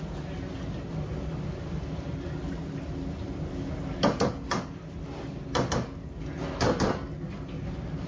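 Steady rumble of a gas wok burner, with three pairs of sharp metal clacks in the middle as a steel ladle scoops seasoning and knocks against the wok.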